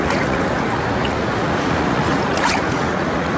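Shallow sea water lapping gently around a floating paddleboard, with two brief small splashes, one at the start and one about two and a half seconds in.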